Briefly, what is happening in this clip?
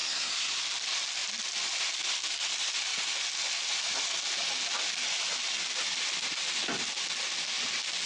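Brisket frying on a hot gas griddle plate.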